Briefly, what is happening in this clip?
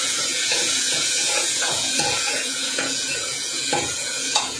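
Vegetables frying and sizzling in an aluminium pressure cooker while a metal spoon stirs them.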